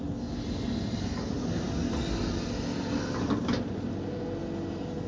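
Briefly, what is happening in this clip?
Hitachi EX120-1 excavator heard from inside its cab, its diesel engine working steadily under load as the bucket digs and dumps mud. A few sharp clanks from the bucket and arm stand out over the engine.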